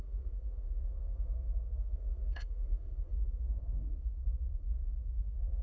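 Steady deep rumble, with a single sharp click about two and a half seconds in and a brief low swell about three and a half seconds in.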